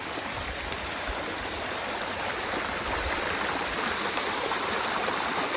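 Small rocky creek running and splashing over stones in a little cascade, a steady rush of water that grows louder as the microphone draws closer.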